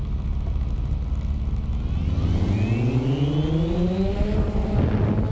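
Xiro Xplorer G quadcopter's electric motors and propellers idling with a low hum, then spinning up in a rising whine about one and a half seconds in as the drone lifts off, and settling into a steady hum near the end. Heard close up from the camera mounted on the drone.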